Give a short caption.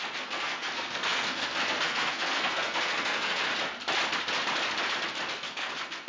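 Supercharged fuel altered drag engine, burning nitromethane, running in the pits with a loud, rapid crackle from its open exhaust while a crew member works the throttle by hand.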